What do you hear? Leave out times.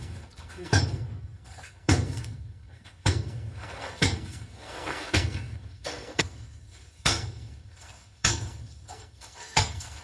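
Water poured and sloshing in a stainless steel wok.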